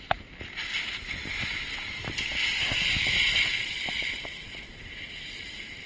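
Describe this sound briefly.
Skis sliding and scraping over firm snow as the skier sets off downhill, after a few sharp clicks.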